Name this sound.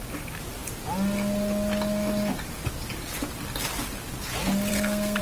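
phone vibration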